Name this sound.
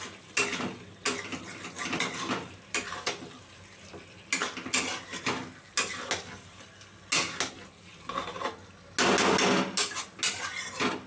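spatula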